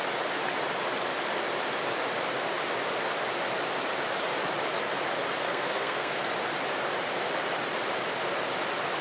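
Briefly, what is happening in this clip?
A small waterfall, about 4 metres high, rushing steadily into a wide plunge pool with a plentiful flow.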